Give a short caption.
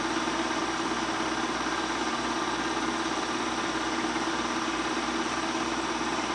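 Bell & Howell 253-A 8mm film projector running steadily: an even mechanical hum of motor and film transport, with a faint regular pulsing high up.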